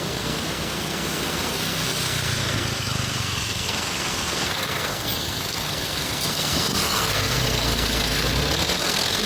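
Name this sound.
truck engine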